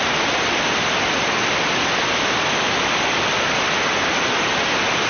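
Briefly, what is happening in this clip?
Steady rush of airflow over a camera mounted under the wing of a light aircraft in flight, an even hiss with no clear engine or propeller tone.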